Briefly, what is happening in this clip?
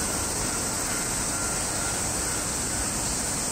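Steady high-pitched insect chorus with no breaks.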